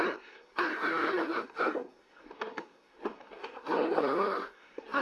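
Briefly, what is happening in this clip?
A person huffing and hissing in breathy, unpitched bursts.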